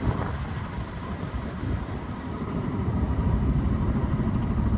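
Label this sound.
helicopter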